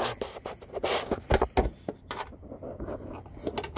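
Flathead screwdriver prying and scraping at a rubber headlamp bulb boot, with irregular scrapes and several sharp clicks and knocks, the loudest about a second and a half to two and a half seconds in.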